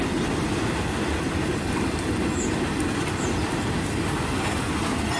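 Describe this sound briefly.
Double-stack intermodal train's loaded well cars rolling past: a steady rumble of steel wheels on rail, with scattered clacks at rail joints and a few faint high wheel squeals.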